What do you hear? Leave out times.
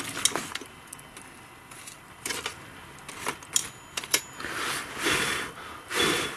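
Wooden spoon scraping and knocking in a wooden kuksa cup while food is scooped out, in irregular small clicks and knocks.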